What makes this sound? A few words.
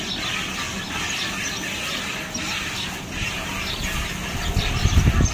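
hand milking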